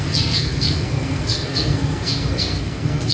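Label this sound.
bird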